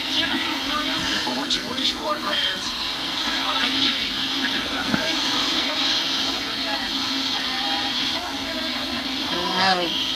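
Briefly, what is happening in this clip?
A television playing quietly in the background: faint, continuous speech from a TV programme over a steady hiss.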